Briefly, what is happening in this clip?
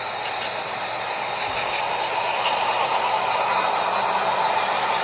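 Diesel engine sound from the Soundtraxx Tsunami sound decoders in HO-scale EMD tunnel-motor model locomotives, played through the models' small speakers. It runs steadily and grows gradually louder as the locomotives approach.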